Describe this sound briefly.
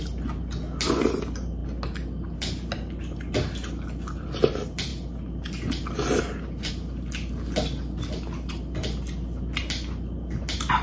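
Close-miked eating of kimchi dumpling rice cake soup: steady chewing with slurps, and a spoon and chopsticks clicking against the bowl.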